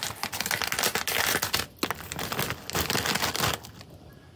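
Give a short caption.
Plastic snack packets crinkling and rustling as they are handled, with the tearing and crackling of a bag being pulled open, in bursts of short crackles separated by quieter pauses.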